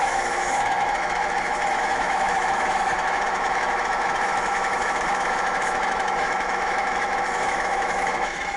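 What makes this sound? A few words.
abrasive wheel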